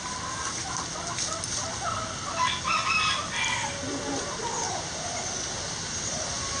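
Backyard chickens clucking and calling, with a louder run of calls in several tones about two and a half to four seconds in.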